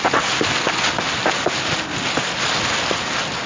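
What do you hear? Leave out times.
Plastic garbage bag worn as a costume, crinkling and rustling as the wearer moves.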